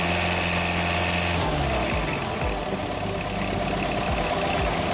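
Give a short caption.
Car engine idling.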